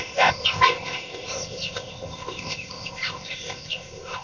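Chickens clucking, with many short, high, falling chirps. The calls are loudest in the first second.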